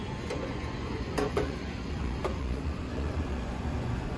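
Steady low rumble of a machine running, with a few sharp clinks of metal parts being handled and washed in a tray of diesel, twice in quick pairs.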